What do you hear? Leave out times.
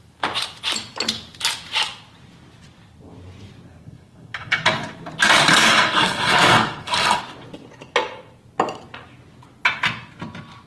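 Cordless drill-driver running in several short bursts with pauses between them, backing out the bolts of a Honda UT3 engine's flywheel cover.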